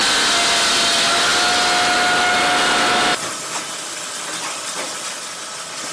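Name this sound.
sawmill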